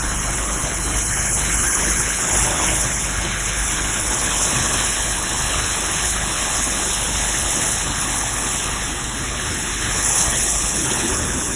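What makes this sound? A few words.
pressure washer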